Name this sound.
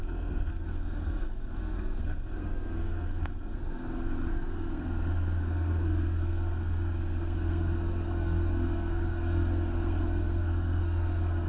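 aircraft engine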